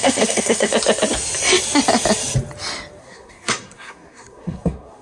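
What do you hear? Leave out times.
Kitchen tap running into a stainless steel sink while a cucumber is scrubbed by hand under it, with quick rhythmic rubbing sounds.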